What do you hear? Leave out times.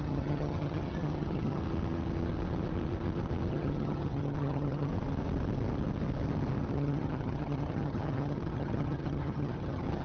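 KTM RC 390's single-cylinder engine running steadily while riding at cruising speed.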